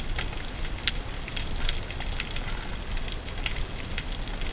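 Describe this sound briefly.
Underwater ambience over a shallow seabed: a constant crackle of scattered sharp clicks over a low rumble of water.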